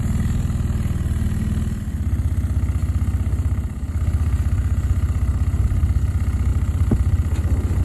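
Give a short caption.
Cushman Truckster's engine running steadily just after a cold start at −5°F.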